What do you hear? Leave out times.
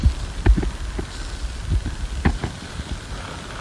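Irregular low thumps and rumble on an outdoor microphone, like wind buffeting or handling of a handheld camera.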